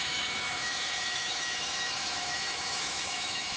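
Table saw running steadily with a constant whine while trimming a plywood piece fed along the blade.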